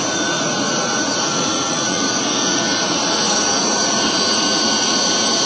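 Steady hum of running machine-shop machinery, with several faint constant high tones over it and no sudden sounds.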